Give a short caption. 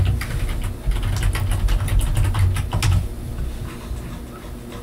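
Typing on a Logitech computer keyboard.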